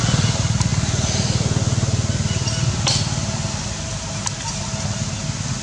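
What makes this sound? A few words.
ambience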